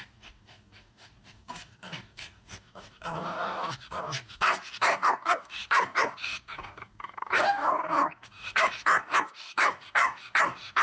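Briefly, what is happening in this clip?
Pomeranian barking right at the microphone.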